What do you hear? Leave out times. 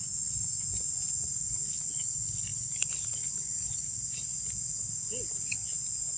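Steady, high-pitched chorus of insects droning without a break.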